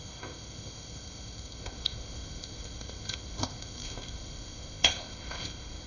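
Metal fork cutting into a soft egg-and-cheese omelette on a ceramic plate: scattered light clicks and taps of the tines, with one sharp clink against the plate about five seconds in.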